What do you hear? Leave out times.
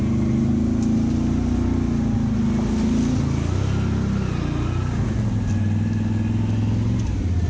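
ATV engine running close by under way, its speed rising and falling with the throttle.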